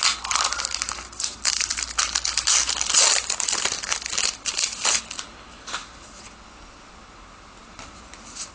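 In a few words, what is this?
foil wrapper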